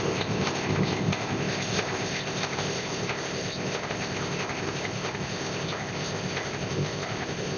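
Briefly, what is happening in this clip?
Tümosan 8095 tractor engine running steadily under load, heard from inside the cab, together with the mechanical noise of a Hisarlar small square baler picking up and baling ryegrass.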